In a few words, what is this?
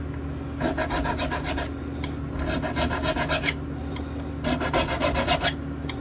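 file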